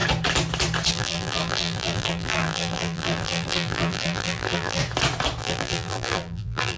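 A tarot deck shuffled by hand: the cards slap together in a quick, even patter of about five clicks a second, stopping shortly before the end. A low steady hum runs underneath.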